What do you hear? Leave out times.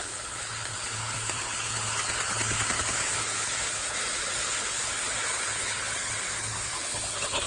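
Dogs panting over the steady hiss of a lawn sprinkler's water spray.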